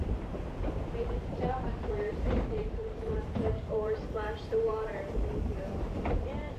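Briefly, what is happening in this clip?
Log flume boat rumbling and clattering as it runs along its water channel, with wind on the microphone.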